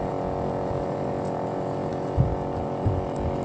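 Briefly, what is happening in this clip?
A steady motor hum with several pitches together, with a few faint clicks on top.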